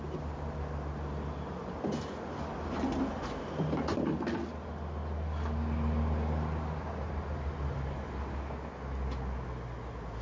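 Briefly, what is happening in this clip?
Honeybees buzzing in the air around wooden hives, their hum rising and falling as they fly past.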